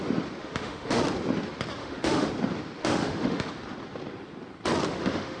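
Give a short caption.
A 1.2-inch 25-shot fireworks cake firing.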